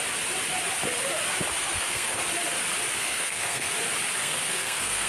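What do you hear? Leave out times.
Waterfall: the steady rushing hiss of water pouring down rock ledges into a pool.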